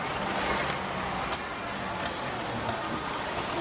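Water from hand-pumped children's fire hoses spraying and splashing against a mock building, a steady hiss of water over background chatter.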